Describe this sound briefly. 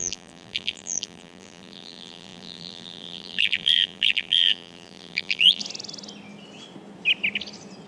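Songbirds singing in separate short phrases of quick repeated high chirping notes.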